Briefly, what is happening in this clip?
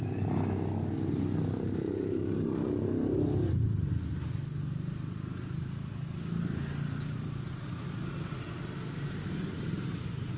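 Street traffic with small motorcycle engines running past, including a motorized tricycle.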